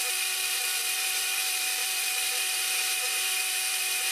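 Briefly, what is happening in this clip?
Metal lathe turning while a boring bar cuts inside a bore to make a flat-bottomed hole: a steady high hiss of the cut over a constant whine from the machine.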